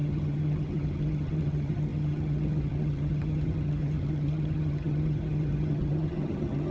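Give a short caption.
Boeing 737 cabin during taxi: steady rumble and hum of the jet engines at low power.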